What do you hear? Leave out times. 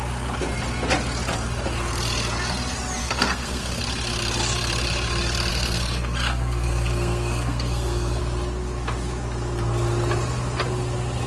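Diesel engines of a JCB 3DX backhoe loader and a Sonalika tractor running steadily.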